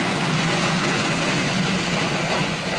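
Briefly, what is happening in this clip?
German 2-10-0 steam locomotive and its coaches passing, wheels clattering over the rail joints.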